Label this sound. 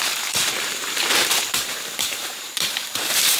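knocks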